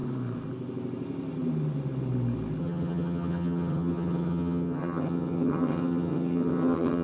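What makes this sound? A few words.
car exhaust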